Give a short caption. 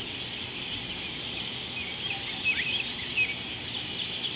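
Steady high-pitched trilling of an insect chorus, with short falling bird chirps scattered through it, about a dozen in all and a few in quick pairs.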